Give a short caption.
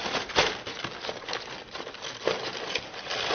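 Ice and rock salt clattering and crunching as hands dig a bottle out of an ice-and-salt bath: a run of irregular knocks and rattles.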